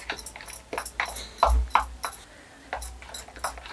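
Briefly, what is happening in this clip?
Thick sweet potato batter being beaten in a bowl.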